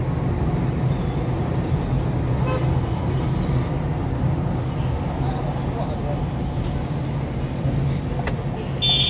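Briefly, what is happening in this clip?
Steady drone of a car's engine and road noise heard from inside the cabin while driving in city traffic, with a few brief car horn toots from surrounding traffic.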